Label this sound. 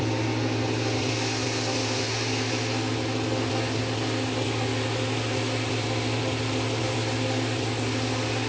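truck engine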